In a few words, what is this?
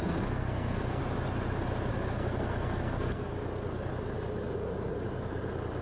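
boat engine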